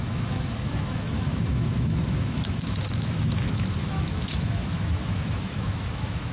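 Rain falling in a thunderstorm, with a steady low rumble throughout. A cluster of sharp ticks comes about two to four seconds in.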